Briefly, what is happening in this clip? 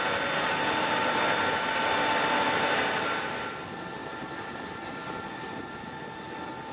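Jet engine wash.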